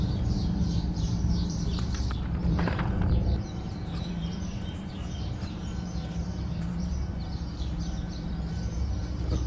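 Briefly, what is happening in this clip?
Many small birds chirping over a steady low hum.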